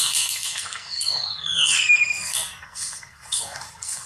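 Baby macaque crying: short high squeaks, then one long high-pitched cry about a second in that slides down in pitch.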